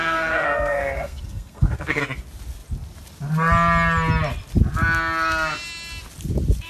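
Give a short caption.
Zwartbles ewes and lambs bleating.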